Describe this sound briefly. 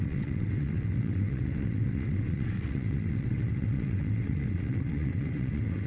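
Steady airliner cabin noise in flight: a deep, even rumble of engines and rushing air with a thin steady high tone on top.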